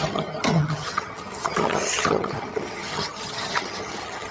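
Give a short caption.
Scattered knocks and clatter of plumbing tool cases and drain-cleaning equipment being handled and carried.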